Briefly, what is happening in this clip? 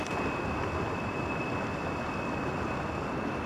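Steady rush of river water running over rocks and rapids, with a thin, steady high-pitched whine running through it.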